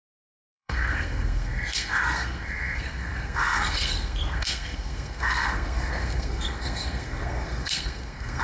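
After a second of silence, birds call outdoors, a short falling call about every two seconds. Three sharp snips sound as branches of the bonsai are cut back.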